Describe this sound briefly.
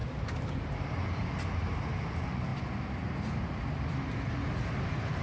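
Road traffic on a city street: a steady low vehicle engine rumble that grows slowly louder.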